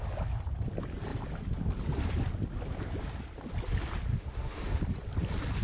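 Wind buffeting the microphone with a steady low rumble. Over it, water swishes about every one and a half to two seconds as someone wades through shallow sea water.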